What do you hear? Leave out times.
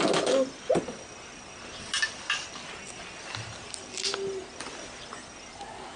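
Plastic toy train track pieces clattering as they are lifted out of a cardboard box and handled.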